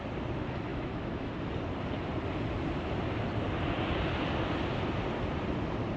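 Steady roar of wind and breaking ocean surf, with wind buffeting the microphone.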